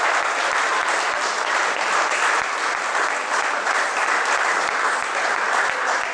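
Audience applauding, with one person clapping close by at a steady rate of about three claps a second until a little after five and a half seconds in.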